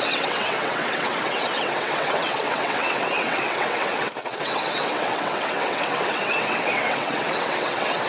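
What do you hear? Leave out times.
Steady rush of running water, with small bird chirps scattered throughout.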